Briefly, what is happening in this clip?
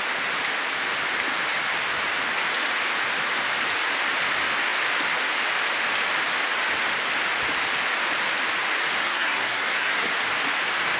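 Steady rain falling on palm fronds and broad tree leaves, an even hiss.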